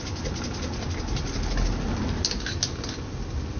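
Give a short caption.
Thick beef steak sizzling on a wire mesh grill over charcoal.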